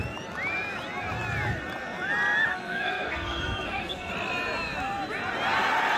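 Large crowd of spectators at a wrestling bout, many voices shouting and calling out at once, swelling into a cheer near the end as a wrestler is thrown to the ground.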